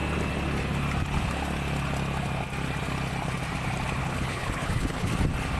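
Motorcycle-with-sidecar engine running steadily as it wades through floodwater, with water churning and splashing around the sidecar.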